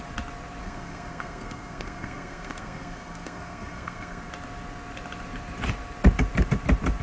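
Computer keyboard typing: a quick run of about ten keystrokes between roughly two-thirds of the way in and a second before the end, over a faint steady hum.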